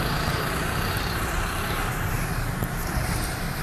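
Road traffic noise, with a passing car's hiss sweeping down in pitch between about one and three seconds in, over a steady low rumble.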